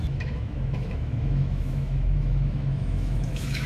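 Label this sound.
water pouring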